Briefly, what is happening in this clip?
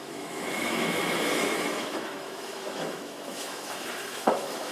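Elevator arrival chime.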